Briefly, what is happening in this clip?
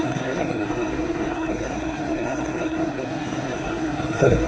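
Steady hum with a few held tones from the powered-up Yang CK-3B CNC lathe standing idle.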